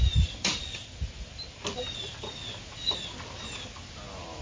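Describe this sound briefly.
Recoil starter cord of a Craftsman mower's Briggs & Stratton 7.5 engine being pulled, the engine turning over without catching: it has no compression. Birds chirp in the background.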